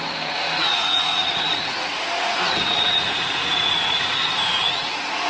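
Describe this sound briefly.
An angle grinder with a thin cut-off wheel cutting through an old weld in a skid steer's steel loader arm. Its whine wavers and dips as the wheel bites.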